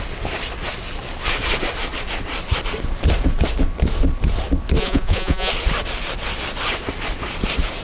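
Damp paper towel rubbed back and forth over a stretched canvas in quick repeated strokes, blending a thin wash of yellow-tinted white acrylic paint into the background. The scrubbing is busiest through the middle, with a few soft thuds among the strokes.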